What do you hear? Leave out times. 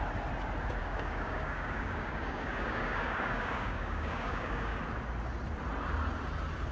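Motor vehicles passing close by.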